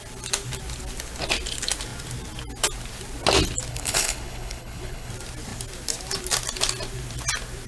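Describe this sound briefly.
Foil wrapper of a Bowman Chrome football card pack torn open and crinkled by hand, faintly.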